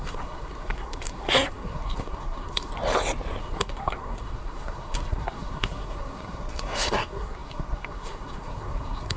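Close-miked eating: a person biting and chewing soft, sticky food, with small wet clicks throughout and three louder wet mouth sounds about 1.5, 2.9 and 6.9 seconds in, over a faint steady hum.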